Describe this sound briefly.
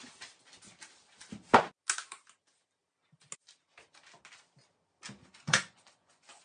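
Fabric rustling and irregular knocks and thumps as dark clothes are stuffed by hand into the drum of a front-loading washing machine.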